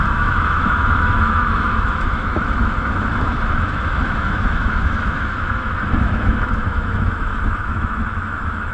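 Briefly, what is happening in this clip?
Electric scooter riding on the road: wind rushing over the microphone with a steady higher hum.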